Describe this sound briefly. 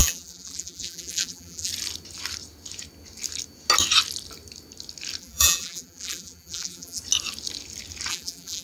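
A metal spoon stirring mayonnaise-dressed shredded cabbage and carrot coleslaw in a glass bowl: soft wet squelching.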